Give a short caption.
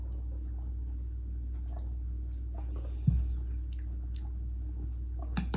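Eating sounds at a table: forks and spoons clicking on plates and chewing.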